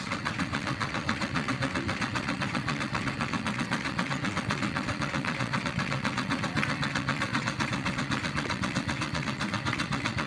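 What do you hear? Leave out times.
Miniature reproduction Case steam engine working hard, its exhaust chuffing in a fast, steady stream that drafts the fire and throws a fountain of sparks from the stack.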